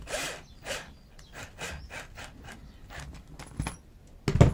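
Cordless drill-driver tightening a two-part belt screw through leather, run in short bursts about two a second. A louder knock comes near the end.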